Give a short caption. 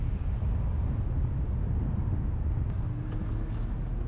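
A car on the move: steady low engine and road rumble, with a few faint ticks.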